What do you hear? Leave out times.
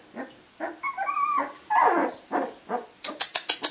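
Two-week-old Labrador retriever puppies crying: falling and wavering whines and squeals.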